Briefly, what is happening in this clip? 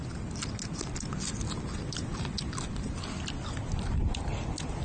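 Close-up chewing and crunching of a tough, fibrous piece of seashore pandan (Pandanus tectorius) fruit, with many irregular crisp crunches.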